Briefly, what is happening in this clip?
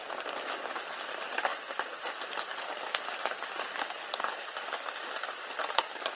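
Light rain pattering: a steady hiss dotted with many small ticks of drops.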